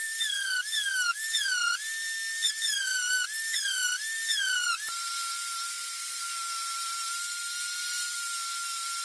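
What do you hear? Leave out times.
Electric random orbital sander running with a high steady whine.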